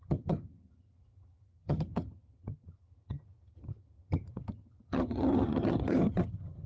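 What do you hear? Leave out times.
A few knocks of a glass cognac bottle, its cork and a drinking glass being handled on a hard surface.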